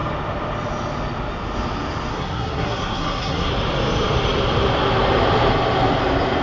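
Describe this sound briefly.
Passenger coaches of a locomotive-hauled express train rolling slowly past along a platform.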